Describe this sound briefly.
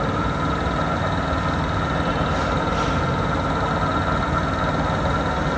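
Electric motor driving a worm gear screw jack, running steadily with a constant whine as the lifting screw retracts into the gearbox housing.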